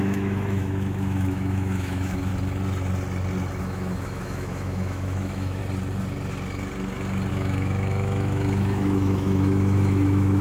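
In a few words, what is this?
lawn mower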